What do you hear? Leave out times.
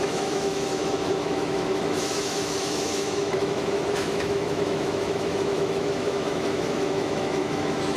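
CNC chair-leg machine with vacuum and pneumatic clamps running with a steady hum.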